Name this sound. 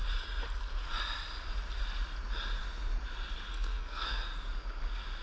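wind and water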